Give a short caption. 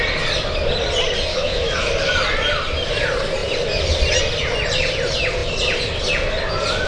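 Many small birds chirping and twittering in quick, overlapping calls, over a steady background hum.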